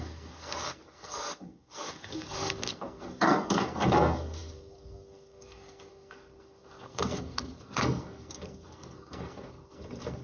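Scattered knocks, rubs and clatter of hands and a spray can moving inside a washing machine's cabinet, around the tub and its frame, with a louder cluster about three and a half seconds in.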